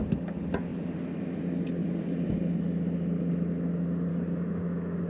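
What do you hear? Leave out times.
A motor on the boat running steadily with a low hum and its overtones, broken by a few sharp knocks.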